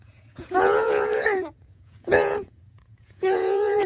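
Three drawn-out pitched vocal calls: a long one of about a second, a short one in the middle, and another held call near the end.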